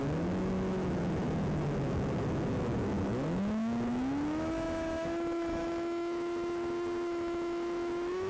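Suzuki GSX-R600 supersport motorcycle engine on the starting grid, revs blipped up and down, then about three and a half seconds in raised and held steady at high rpm, waiting for the start.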